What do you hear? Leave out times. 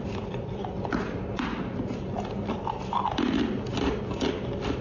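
Hard clear ice cubes being chewed and crushed between the teeth.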